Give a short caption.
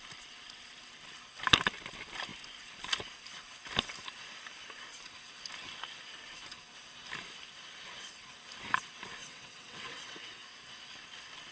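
Mountain bike descending a rocky gravel trail: a steady hiss of tyres rolling over loose stone, with sharp knocks and rattles as the bike hits rocks.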